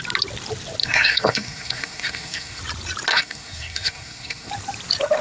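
Vegetable fritters deep-frying in a wok of hot oil: faint, scattered crackles and pops, with a sharper click about three seconds in.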